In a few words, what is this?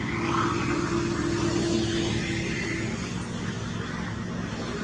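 engine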